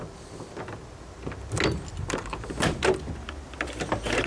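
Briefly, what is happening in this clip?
Key turned in the lock of a van's sliding side door and the handle worked, giving a run of sharp metallic clicks and clunks from the lock and latch.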